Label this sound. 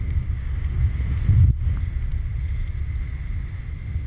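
wind noise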